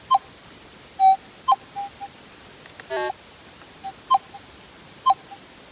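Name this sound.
metal detector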